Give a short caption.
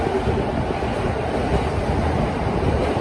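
E217-series electric commuter train running past the platform with a steady rumble of wheels and cars.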